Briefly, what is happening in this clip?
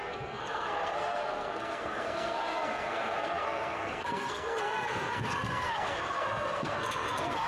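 Live basketball game sound in a gym: a ball being dribbled on the hardwood court over a steady hubbub of players' and spectators' voices.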